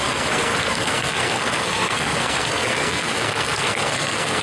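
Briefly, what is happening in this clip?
Fountain jets of water, including one from a fish-shaped spout, splashing steadily into a shallow pool, with many small drips pattering on the surface.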